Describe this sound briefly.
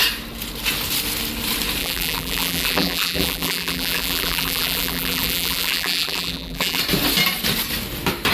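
Plastic wrapping crinkling and rustling as it is pulled off a rack's metal tubes, with the tubes clinking and knocking against each other and the board again and again.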